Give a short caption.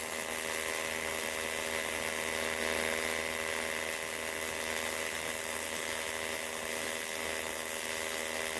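AC TIG welding arc on aluminium, a steady loud buzz.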